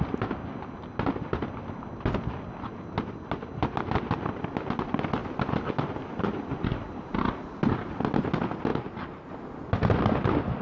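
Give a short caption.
Fireworks display.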